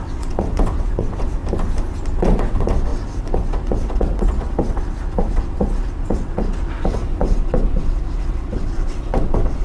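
Dry-erase marker writing on a whiteboard: an irregular run of short strokes and taps as words are written out.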